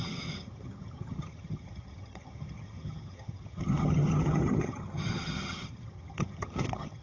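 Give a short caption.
A scuba diver breathing underwater through a regulator.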